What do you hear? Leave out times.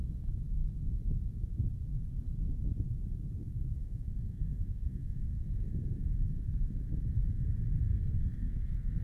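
A steady, loud low rumble with no clear pitch.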